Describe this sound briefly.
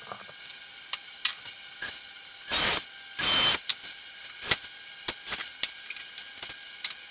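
Woodworking assembly sounds: scattered clicks and knocks of plywood parts, clamps and tools being handled, with several short hissing bursts.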